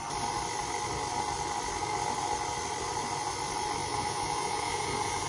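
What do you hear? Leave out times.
Electric stand mixer running steadily at low speed, kneading a bread-type dough of flour, milk, eggs and butter.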